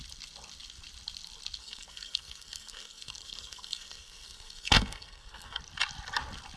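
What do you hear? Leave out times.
Underwater sound in a camera housing.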